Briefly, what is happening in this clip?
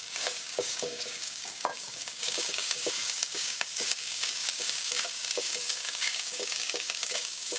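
Chopped garlic and butter sizzling in hot oil in a wok, with a metal ladle scraping and knocking against the pan as it stirs.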